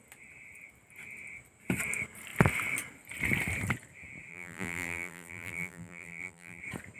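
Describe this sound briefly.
Hands scooping marinated chicken in a steel bowl and stuffing it into a green bamboo tube: scattered wet squelches and knocks against the bowl.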